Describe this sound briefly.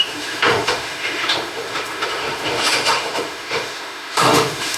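Door-locking handle of a Tuttnauer autoclave being turned to unlock the chamber: metal clicks and short squeaks.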